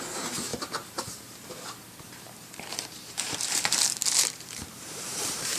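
Cardboard box being opened and handled: scattered small knocks and scrapes of the flaps and rustling, crinkling packing, louder about three to four seconds in.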